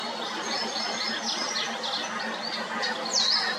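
Small songbirds chirping and singing over a steady outdoor hiss, with a louder whistled call near the end.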